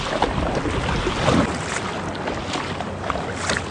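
Kayak paddle strokes in calm seawater: irregular splashing and water lapping around a plastic kayak hull, over a steady hiss of wind and water noise.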